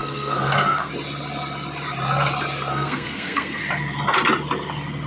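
JCB 3DX backhoe loader's diesel engine running steadily while its backhoe bucket digs into dry soil, with scraping and clanking about half a second in and a louder one about four seconds in.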